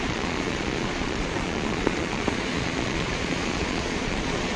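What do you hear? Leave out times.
Steady rain falling on wet paving and leaves, an even hiss.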